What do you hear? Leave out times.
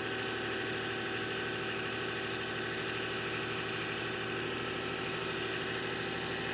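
A backhoe's engine running steadily while the machine is worked.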